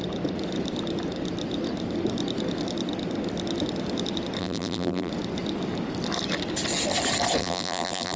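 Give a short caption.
Baitcasting reel being wound in, a fast, fine ticking whir, over a steady low hum.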